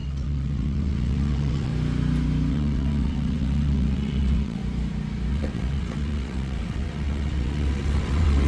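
An engine running with a steady low rumble, getting a little louder near the end.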